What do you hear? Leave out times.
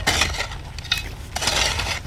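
Water sloshing and pouring, mixed with irregular knocks and handling noises.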